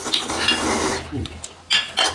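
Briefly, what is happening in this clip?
Ceramic bowls and chopsticks clinking and knocking on the table as a bowl is set upside down over a bowl of rice.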